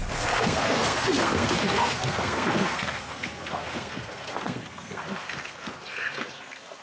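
Water splashing and sloshing as a person struggles in a river beside a dugout canoe and is grabbed from it. Loudest at the start, fading steadily over the following seconds.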